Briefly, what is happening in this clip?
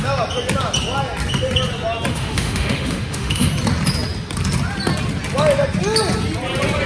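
Basketball game sounds in a large gym: a basketball bouncing on the hardwood floor, mixed with players' and spectators' voices.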